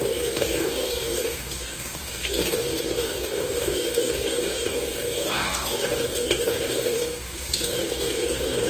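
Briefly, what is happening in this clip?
Cold water running from a bathroom sink tap while hands cup it and splash the face.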